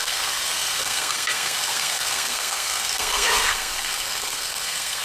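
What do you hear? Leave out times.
Halibut and tomato stew sizzling steadily in a cast-iron skillet. A spatula scrapes and knocks against the pan a few times as food is lifted out onto a plate.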